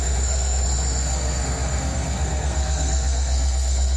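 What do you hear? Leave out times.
Norfolk Southern diesel-electric freight locomotives rolling slowly past at close range, their engines running with a deep, steady rumble.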